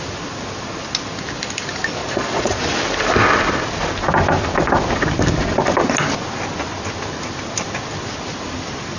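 Light clicks and taps of an angle grinder's aluminium gear housing being handled as the spindle-lock button and its spring are pressed into place. The clicks bunch together in the middle, with a little rubbing among them.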